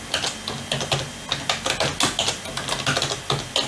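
Typing on a computer keyboard: a faint, irregular run of quick keystrokes.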